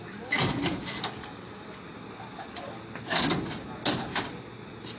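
Metal clanks and knocks from the rear cage compartment of a police van as it is handled, in two clusters of sharp strikes: one about half a second to a second in, and another about three to four seconds in.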